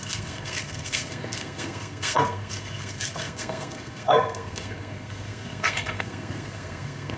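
A small kitchen knife cutting into a firm peeled raw mango, with soft scraping and small clicks of the blade through the flesh. Two sharp ringing clinks against the dishes come about two seconds apart, and a quick cluster of clicks follows near the three-quarter mark.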